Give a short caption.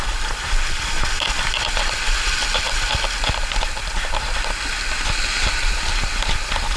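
Small sea waves washing against shoreline rocks, with wind rumbling on the microphone and scattered light clicks.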